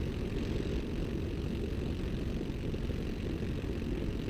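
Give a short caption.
Light aircraft engine running in flight under heavy wind rush on an outside-mounted camera.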